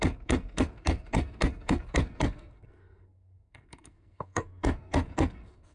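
Hammer striking a punch against the staked lip of the saildrive shaft's bearing retaining nut to free it, metal on metal: a run of about eleven quick, even strikes at roughly four a second, a pause, then four more near the end.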